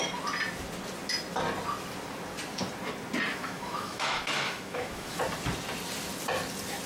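Kitchen utensil clinking and knocking against a wok and dishes: a scattering of sharp clicks, some briefly ringing, with the two loudest knocks close together about four seconds in.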